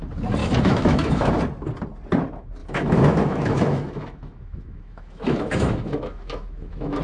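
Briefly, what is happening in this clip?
Scrap metal being unloaded by hand from a truck bed: irregular scraping, rattling and clanking of wire frames and sheet metal, one piece after another.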